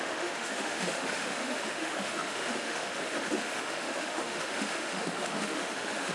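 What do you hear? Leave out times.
Shallow rocky stream running steadily over stones and small rapids, an even rush of water.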